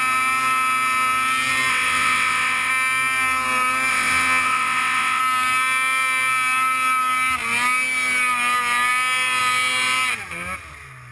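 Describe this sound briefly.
Snowmobile engine running at high steady revs on a steep hill climb.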